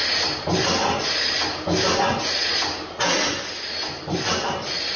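15 hp Fairbanks Morse Type N stationary engine, running on propane, turning its big flywheels and firing unevenly about once a second, each firing a sharp exhaust beat over a steady mechanical clatter. The loudest beat comes a little past three seconds in. This is a long-dormant engine catching and firing only here and there during its first startup.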